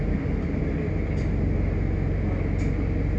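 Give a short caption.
Bus diesel engine heard from inside the passenger saloon, droning steadily under way.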